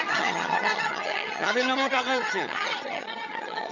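Several women shouting and talking over one another at once, an angry crowd of voices with no single clear speaker.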